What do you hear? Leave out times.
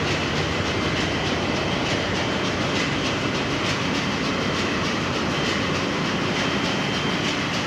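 Ship's engine-room din from diesel engines running: a loud, steady mechanical roar that does not let up.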